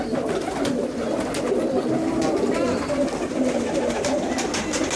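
A flock of domestic fancy pigeons cooing together, many low coos overlapping, with scattered sharp clicks and scuffs that come thicker near the end.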